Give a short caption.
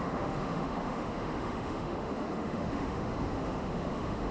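Steady wind noise on the microphone over sea waves washing against the rocks, with a few faint clicks.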